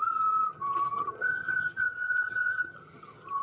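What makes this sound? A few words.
whistling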